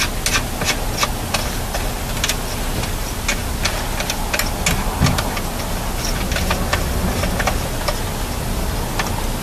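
Scattered, irregular light clicks and ticks as hands work the stainless clamp ring and plastic lid of a Paramount in-floor pool cleaning water valve.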